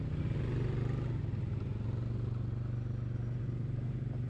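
ATV engine running steadily at an even throttle, a constant low drone with no revving.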